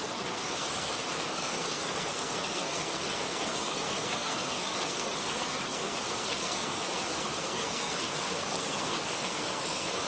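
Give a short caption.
Steady, even hiss of noise, strongest in the treble, that does not change or pause.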